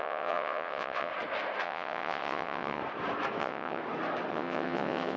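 Loud jet engine roar from US Navy Blue Angels F/A-18 Super Hornets flying overhead, a steady rush with crackling running through it.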